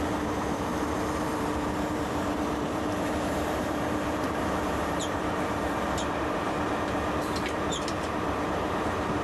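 InterCity 125 High Speed Train slowing to a stop at a station platform, heard at an open coach window: a steady rumble with an even hum. A few short, high squeaks come in the second half as it comes to a stand.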